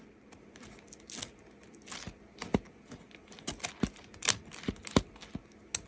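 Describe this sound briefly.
Comic books being flipped through by hand.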